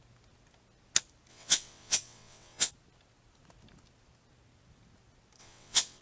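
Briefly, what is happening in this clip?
Pneumatic framing nailer firing 3½-inch nails into pallet wood: about fourteen sharp shots in quick groups of two to four, with pauses between the groups.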